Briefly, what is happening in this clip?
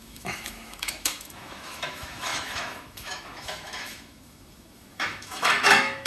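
Steel workshop tools clinking and scraping as a headset press is worked in a steel bicycle frame's head tube, in short irregular clatters. The loudest clatter.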